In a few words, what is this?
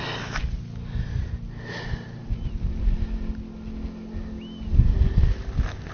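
engine, wind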